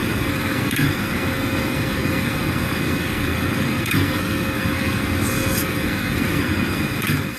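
Hosiden small micro switch on a delta 3D printer's Z probe clicking three times, about three seconds apart, each click being the lever touching the bed on a probe. A steady machine hum runs underneath, and the sound briefly cuts out just before the end.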